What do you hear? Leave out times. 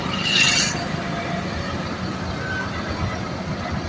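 Diesel engine of a heavy-haul tractor unit running with a steady low rumble.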